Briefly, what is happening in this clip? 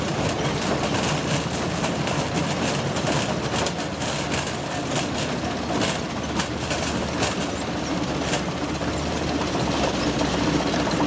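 Sugar beet rescreener running, its conveyors and vibrating shaker making a steady mechanical racket.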